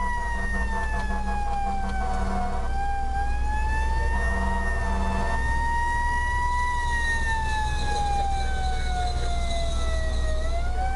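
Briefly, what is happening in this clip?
Fire engine siren wailing, its pitch sweeping slowly up and down, with four stretches of short, repeated horn blasts, heard from inside the moving truck's cab over a steady low engine and road rumble.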